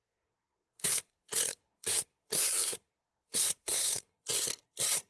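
Ryobi impact driver hammering a self-tapping composite deck screw into Trex composite decking, run in about ten short bursts, each under half a second, as the screw head is set down flush with the board.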